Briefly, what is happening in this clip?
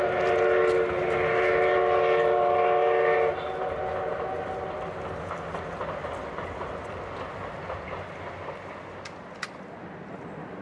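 Steam whistle of a double-headed C11/C10 steam train.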